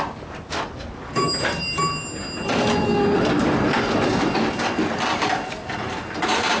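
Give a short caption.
Scattered knocks and clicks of movement and handling.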